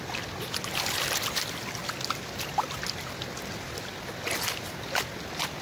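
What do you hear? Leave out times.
Gold pan being swirled and dipped in shallow water while panning down gravel: faint sloshing and trickling of water over the pan, with short splashes and clicks now and then.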